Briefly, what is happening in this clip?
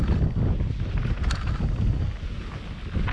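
Wind rushing over a helmet-mounted camera's microphone while riding a mountain bike downhill, with the tyres rolling over dirt and leaf litter and the bike knocking and rattling over bumps.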